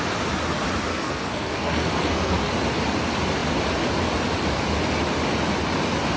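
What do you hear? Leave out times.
Water trickling and splashing into a shallow pool, in short takes broken by brief silent cuts.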